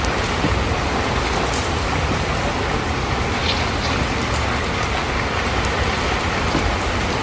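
Steady hiss of running water, with a few faint ticks scattered through it.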